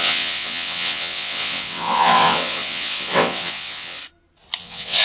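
Chicken keema sizzling in a frying pan while a steel spatula stirs and scrapes it, with a few louder scrapes. The sound breaks off abruptly near the end.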